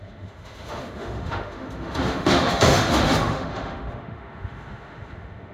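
A steel pickup truck bed scraping along a steel trailer deck as it is pushed off. A few light knocks come first, then a loud grinding slide about halfway through that fades within a couple of seconds.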